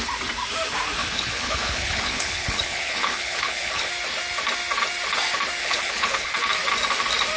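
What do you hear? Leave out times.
3D printer printing at about 100 mm/s: its stepper motors whir in quick, ever-changing tones as the print head darts back and forth, over the steady hiss of the cooling fan.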